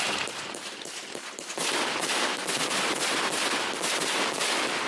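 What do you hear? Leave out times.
Fireworks display: a dense, continuous barrage of rapid bangs and crackles.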